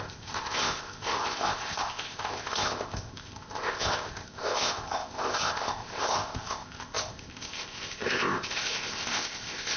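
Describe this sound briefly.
Scissors snipping through the plastic wrap on a new motocross tire in a run of short, irregular cuts, with the plastic crinkling as it is handled.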